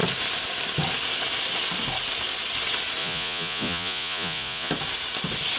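Potato wedges frying in hot mustard oil in a nonstick pan, with a steady sizzle. A slotted spatula scrapes and stirs through the pan at irregular moments as cumin powder is mixed in.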